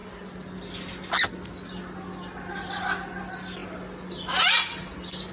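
Parrot squawking: a short sharp squawk about a second in, a softer call about two and a half seconds in, and a longer, louder squawk about four and a half seconds in.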